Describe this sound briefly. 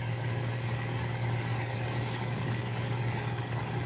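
Rice combine harvester's diesel engine running steadily as the machine cuts paddy, a loud, even drone with a deep constant hum.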